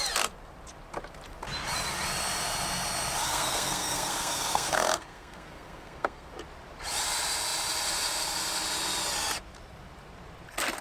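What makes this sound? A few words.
cordless drill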